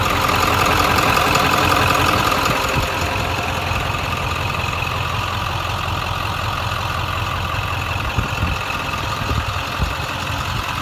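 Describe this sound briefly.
A 1997 Ford F-350's 7.3 L Powerstroke V8 turbo diesel idling steadily.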